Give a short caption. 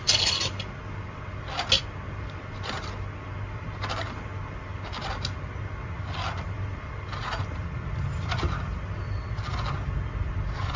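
Clothes hangers scraping and clicking along a metal clothes rail as garments are pushed aside one by one.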